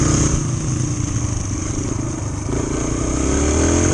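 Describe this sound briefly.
A dirt bike's engine heard from on board as it rides along. Its revs climb and drop again several times as the rider shifts gears.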